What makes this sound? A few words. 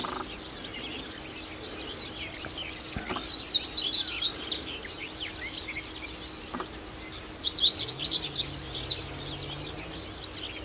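songbird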